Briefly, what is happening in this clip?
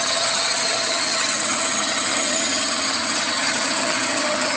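Heavy diesel truck engines pulling a loaded truck up a steep grade, a steady low drone that holds its pitch.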